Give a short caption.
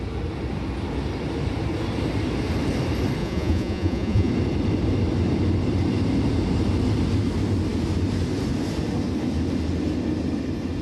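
Empty ballast train of steel hopper wagons rolling past close by, wheels clattering and rumbling on the rails, pushed from the rear by a DD51 diesel-hydraulic locomotive.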